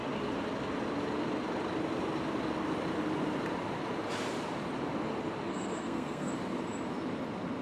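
Diesel coach engines running at low speed: a coach passing close, then a Scania-chassis Modasa Zeus 3 double-decker pulling forward. A short hiss comes about four seconds in, and three faint short high beeps follow a couple of seconds later.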